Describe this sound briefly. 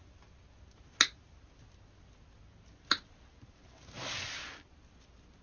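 Wire cutters snipping through the wire cores of pipe cleaners.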